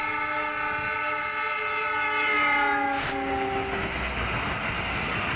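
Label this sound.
train horn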